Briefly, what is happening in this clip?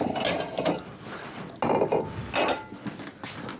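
Plates and cutlery clattering in a kitchen: china set down on a counter with scattered separate knocks and clinks of crockery and metal.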